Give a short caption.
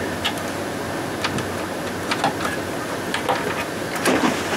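Irregular small plastic clicks and taps of wire-harness connectors being pushed by hand onto the header pins of a tuner's circuit board.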